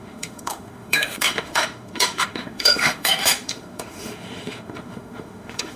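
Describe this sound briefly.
Metal utensils clinking and scraping against plates and bowls.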